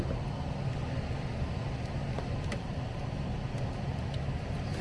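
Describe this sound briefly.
Lennox furnace's PSC blower motor running, a steady low hum with air moving through the cabinet. Light clicks of hands and parts against the sheet-metal cabinet.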